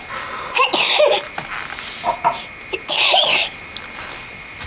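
A person coughing in two short fits, about a second in and about three seconds in.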